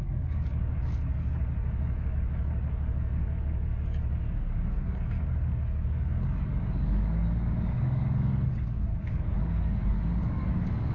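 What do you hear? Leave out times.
The Cummins ISX diesel of a 2008 Kenworth W900L, heard inside the cab as a steady low rumble while the truck rolls slowly at low revs.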